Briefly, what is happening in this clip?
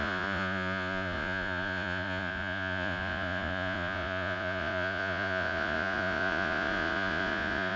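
Sports 2000 race car's engine at racing revs, heard onboard.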